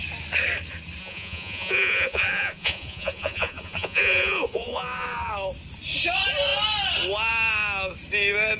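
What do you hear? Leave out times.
A boy shouting and screaming in a rage.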